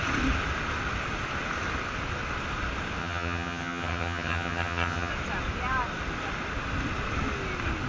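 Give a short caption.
Fast-flowing whitewater river rushing steadily around an inflatable raft, with wind rumble on the microphone. Faint voices come through now and then.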